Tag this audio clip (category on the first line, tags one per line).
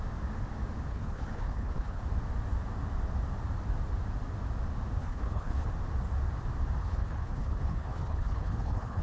Soundscapes > Nature
phenological-recording
meadow
nature
raspberry-pi